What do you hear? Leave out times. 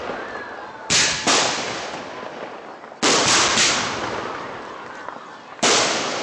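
Fireworks bursting overhead at close range: loud bangs, each with a long echoing tail.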